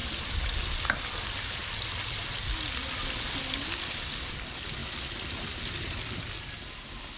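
Chicken pieces deep-frying in a wok of hot oil: a steady, dense sizzle and crackle, with one sharp click about half a second in. It quietens near the end.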